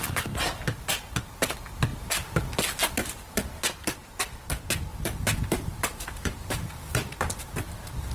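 A football being juggled with the feet: a quick, steady run of sharp taps as the ball strikes the shoe, about three to four touches a second.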